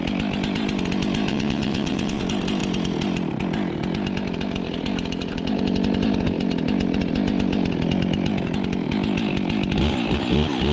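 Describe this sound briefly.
Stihl MS 362 two-stroke chainsaw running steadily at idle.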